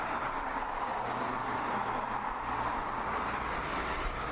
Staré Mesto, Slovenská republika - public transportation
Bratislava, Slovakia